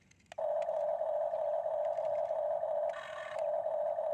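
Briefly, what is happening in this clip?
Huina remote-control toy excavator's electric motors whining steadily as the turret swings and the arm digs.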